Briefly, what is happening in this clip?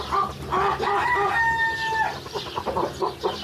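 Farmyard chickens clucking and cackling.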